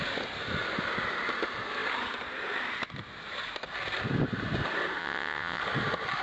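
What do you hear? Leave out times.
Skateboard wheels rolling on concrete.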